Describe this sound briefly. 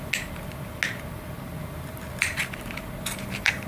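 Scissors snipping the edge of a thin plastic servo cover.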